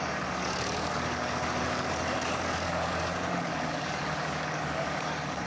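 Sonalika farm tractors' diesel engines running steadily, swelling a little about half a second in and easing off toward the end.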